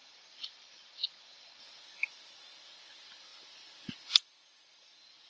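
A few separate computer keyboard keystrokes over a faint steady hiss, the loudest about three and a half seconds in, a dull thud followed closely by a sharp click.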